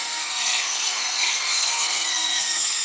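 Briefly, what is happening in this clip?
Sandpaper rubbed by hand over a wooden stool frame in quiet, repeated strokes.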